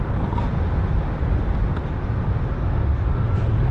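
A steady low outdoor rumble with no distinct events.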